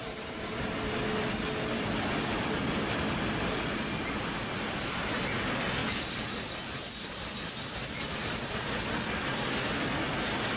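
A long freight train of open wagons rolling past close by, its wheels on the rails making a steady rumble and hiss that gets brighter about halfway through.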